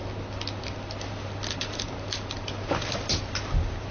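Hard plastic parts of a dragon model-kit figure clicking and clacking as they are handled and pushed together: a scatter of short sharp clicks, coming thicker in the second half. The figure's joints are loose and pieces keep coming off.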